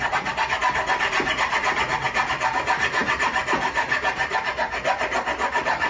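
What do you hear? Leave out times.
Hand file rasping across a cast lead ingot, filing a flat spot in quick, even back-and-forth strokes.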